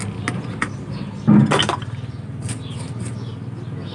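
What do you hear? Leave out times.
Light clicks and taps from a circuit board and screwdriver being handled.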